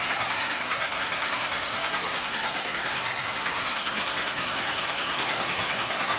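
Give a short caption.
Reading & Northern 2102, a 4-8-4 steam locomotive, working hard at speed as it approaches.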